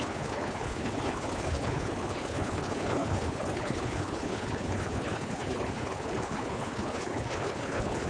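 Steady hiss of rain in a storm, even and unchanging throughout.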